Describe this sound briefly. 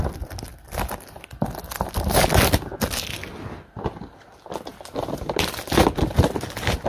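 Plastic Blu-ray cases being handled up close.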